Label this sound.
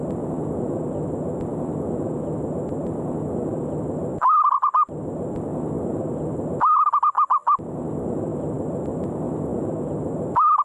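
dove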